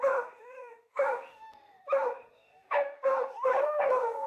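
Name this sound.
dog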